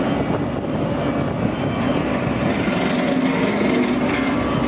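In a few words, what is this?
road roller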